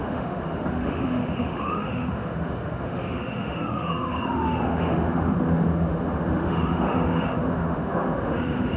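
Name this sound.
siren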